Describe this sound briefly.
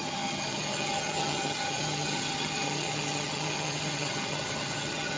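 A locomotive's machine-room equipment running: a steady mechanical whir with a steady high whine over it.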